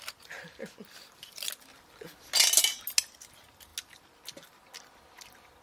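Seafood shells and eating utensils clicking and clattering against a metal hotpot as the seafood is picked through, with one loud crackling crunch about two and a half seconds in.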